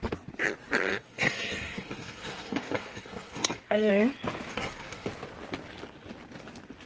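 Indistinct voices with rustling and handling noise from a handheld camera, and a brief voiced sound with a bending pitch about three and a half seconds in.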